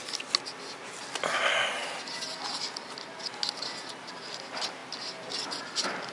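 Scattered small clicks and rustling handling sounds in a room, with a longer rustle about one and a half seconds in and another near the end.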